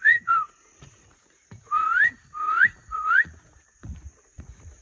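A person whistling to call someone: a quick run of short up-and-down notes, then three whistles that each slide upward in pitch. Faint low thumps of footsteps sound underneath.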